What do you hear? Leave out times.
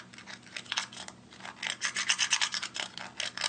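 A small metal spatula scraping pressed eyeshadow out of plastic compacts: bursts of rapid scratching strokes with short pauses between them.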